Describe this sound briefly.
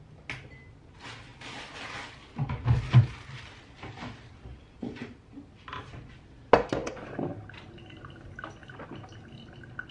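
Washing up at a kitchen sink: ceramic mugs knocking against the sink and counter, with short runs of tap water and scattered sharp clunks.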